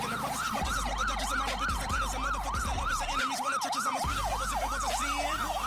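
Police patrol car sirens on a fast yelp, a rising-and-falling wail repeating about four times a second, from a passing convoy of patrol cars.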